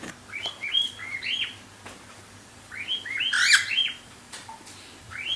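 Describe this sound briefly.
Cockatiel chirping in short bursts of three or four quick, high notes.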